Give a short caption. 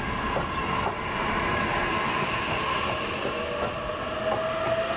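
A JR East E531 series electric train pulling out and accelerating past, with a rising whine from its motors and its wheels clicking over rail joints.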